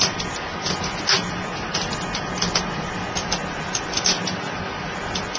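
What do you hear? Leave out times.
Irregular crackles and sharp pops from a burning wood fire in an open fireplace.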